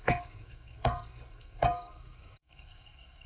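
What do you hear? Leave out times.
A long metal bar rammed down into the ground, each blow a sharp thud with a short metallic ring.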